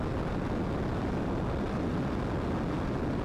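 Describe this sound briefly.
Yamaha MT-07's 689 cc parallel-twin engine running steadily at high revs in sixth gear at about 180–190 km/h, mixed with a heavy, steady rush of wind and road noise on the camera microphone.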